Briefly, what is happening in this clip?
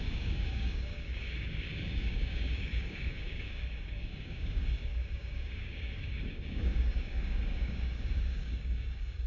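Wind buffeting an action camera's microphone during a ski descent, heard as a deep rumble, over the hiss of skis running on groomed snow.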